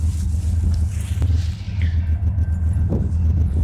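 Steady low drone of a southbound CSX freight train's diesel locomotives approaching, with a few light knocks.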